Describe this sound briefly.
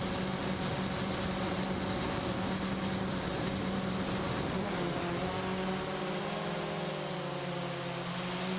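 DJI Phantom quadcopter's motors and propellers buzzing steadily, heard from the camera it carries.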